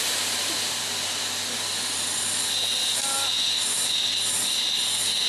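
Water ladled onto the hot stones of a tent-sauna stove, hissing and sizzling into steam. From about halfway a high, pulsing hiss comes and goes a couple of times a second, with one light tick just before.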